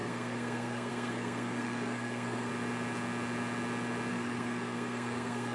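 Alpha 9500 HF linear amplifier humming steadily under transmit at about 1,470 watts output: a low mains hum over an even hiss.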